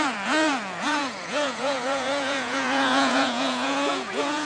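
Traxxas T-Maxx's small nitro engine revving in quick throttle blips, rising and falling in pitch about two to three times a second, then held at a steady high pitch for about two and a half seconds before dropping back near the end.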